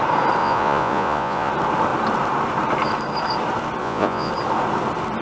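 Steady road and tyre noise inside a moving car's cabin, easing slightly as the car slows, with a small click about three and a half seconds in.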